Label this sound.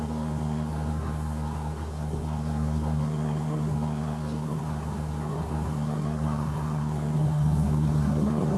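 engine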